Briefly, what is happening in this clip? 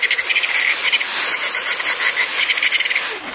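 Electric angle grinder with an abrasive disc grinding a small steel part clamped in a bench vise.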